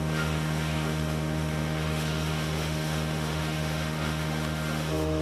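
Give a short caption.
Morbark wood chipper's engine running steadily while pine branches are fed in and chipped.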